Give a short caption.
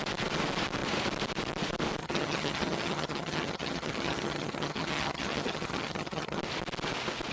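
Fireworks finale: a dense, continuous barrage of aerial bursts and crackle.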